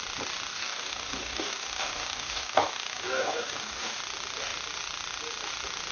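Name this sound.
voices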